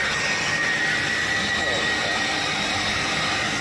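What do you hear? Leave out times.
Hard-hood bonnet hair dryer running: a steady fan rush with a thin, steady high whine.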